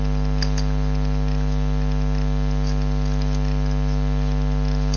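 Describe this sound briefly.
Steady low electrical hum, with a few sharp clicks scattered at irregular, slow intervals, likely from the homemade Geiger counter's small speaker as it counts.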